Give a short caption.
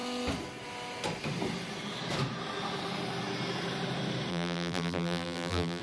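Biomass briquetting machine running: a steady mechanical hum with a held pitched tone, broken by several sharp knocks.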